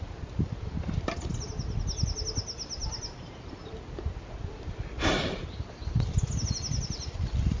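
Cleaver chopping a pile of fresh greens on a wooden board, a quick run of dull knocks. A bird sings a short, fast trill twice, about one and a half and about six seconds in, and there is a brief hiss just past halfway.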